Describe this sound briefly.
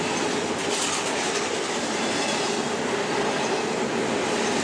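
CSX intermodal freight train passing close by: a steady, loud rumble and clatter of steel wheels on the rails as container well cars and trailer-carrying flatcars roll past, with faint wheel squeal at times.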